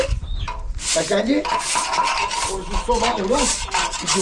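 Straw hand broom sweeping over a cement and stone path, brushing strokes about once a second.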